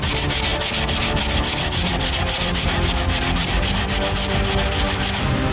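Quick back-and-forth sanding strokes on a plastic model part, about seven strokes a second, stopping near the end.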